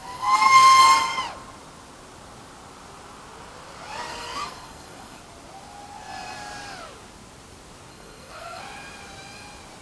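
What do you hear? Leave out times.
A series of five drawn-out animal calls, each rising and falling in pitch.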